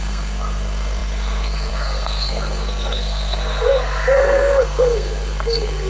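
A dove cooing from about three and a half seconds in: three coos, the middle one longest, then a couple of shorter coos. Faint high bird chirps come before it.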